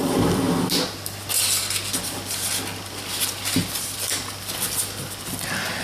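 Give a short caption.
Origami paper being folded and creased by hand.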